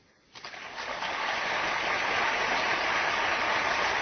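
Audience applause, starting about half a second in and building within a second to steady clapping at the end of a lecture.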